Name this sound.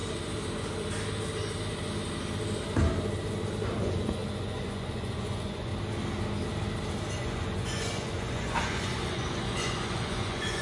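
rail cart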